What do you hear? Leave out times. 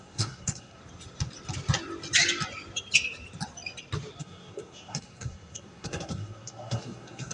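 Distant pickup basketball game: irregular thumps and clicks of a basketball bouncing and players' feet on the hard court.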